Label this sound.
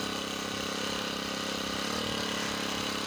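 brush cutter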